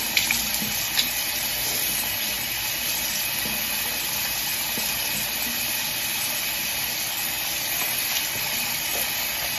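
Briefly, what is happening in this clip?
Water running steadily from a faucet into a sink.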